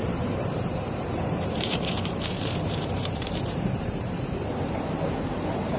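Insects, most likely summer cicadas, keeping up a steady high-pitched drone, with a short run of rapid clicking about one and a half seconds in.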